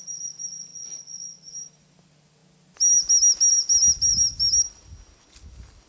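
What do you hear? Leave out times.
A hunter's dog whistle: one long steady high note.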